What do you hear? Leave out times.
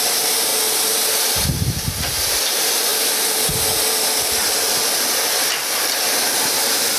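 Surface grinder running: a steady hiss from the spinning grinding wheel as the table carries the straight edge under it, the wheel lightly grinding only the high spots of the face. A faint steady hum runs underneath.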